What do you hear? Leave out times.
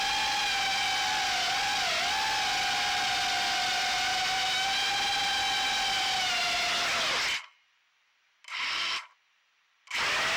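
Armattan Gecko FPV quadcopter's brushless motors and propellers whining steadily, the pitch wavering up and down with the throttle.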